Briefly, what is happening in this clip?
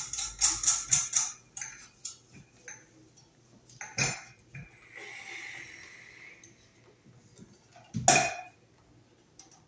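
Scattered small metallic clicks and clinks in short clusters.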